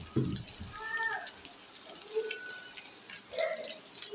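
Shredded chicken sizzling in oil in a frying pan, a steady hiss, with a few low knocks in the first second.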